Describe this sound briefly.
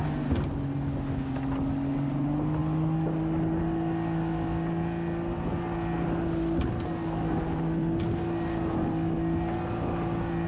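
Outboard motor of a small fibreglass fishing panga running hard through surf, with water rushing and splashing along the hull.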